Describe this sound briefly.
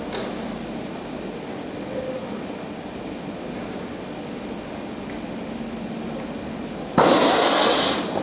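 Bhastrika pranayama (bellows breath).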